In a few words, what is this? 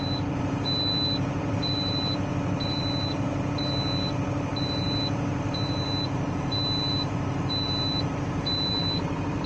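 warning buzzer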